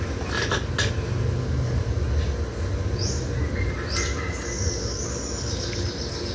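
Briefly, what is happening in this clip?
Green banana hands being broken off the stalk and dropped on a tiled floor: scattered snaps and knocks.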